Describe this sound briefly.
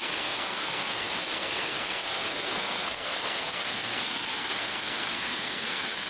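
Waterfall pouring down rock faces: a steady, even rush of falling water.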